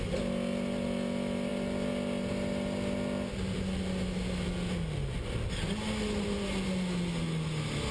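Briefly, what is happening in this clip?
Ford Anglia special saloon race car's engine running hard, heard from inside the stripped cockpit.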